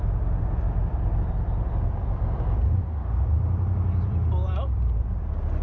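1966 Corvette's 300 hp 327 V8 running on the road, with wind and tyre noise from the open cockpit. About three seconds in, the engine sound dips briefly, then comes back stronger and deeper.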